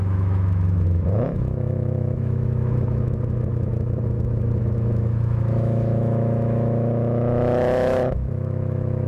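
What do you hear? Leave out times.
2006 Subaru WRX's turbocharged flat-four running through an Invidia G200 cat-back exhaust and a catless bellmouth downpipe, picked up by a microphone taped to the bumper while the car is driven through the gears. The exhaust note climbs in pitch as the engine pulls and breaks off at each of about four gear changes.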